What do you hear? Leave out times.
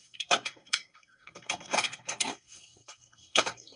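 Metal clicking, clinking and scraping as a spanner works on the lower end of a homemade steel woodworking spindle assembly, in irregular bursts with short pauses.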